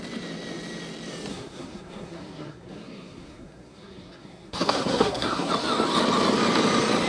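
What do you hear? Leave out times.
A 1/10 scale RC crawler truck driving over dirt and rocks: the whine of its electric motor and gears with tyres crunching on gravel.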